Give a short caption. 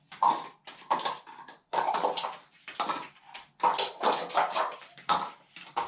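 Hard plastic stacking cups clattering and knocking together as the dog picks them up and hands them over to be stacked: many irregular sharp clacks.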